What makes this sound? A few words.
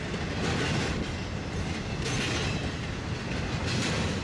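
freight train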